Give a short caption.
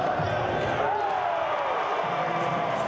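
Live arena sound of a basketball game.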